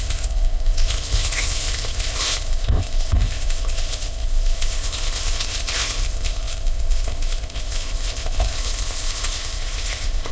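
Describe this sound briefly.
Hands kneading and squeezing mixed minced meat in a plastic bowl: continuous wet squelching and squishing with irregular sticky smacks, a foley sound for flesh wounds.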